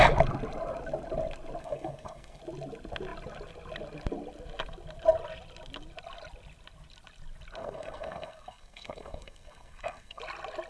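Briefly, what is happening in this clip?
Muffled underwater water noise picked up by an action camera held below the surface.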